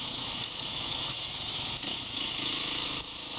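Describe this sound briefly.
Off-road dirt bike engine running under load on a rough trail.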